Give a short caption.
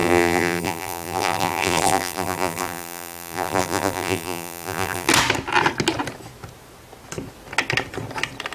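Irregular plastic clicks and clacks from handling a toy car-hauler truck: the trailer's side panel and fold-down ramp being worked and a die-cast car set on the deck.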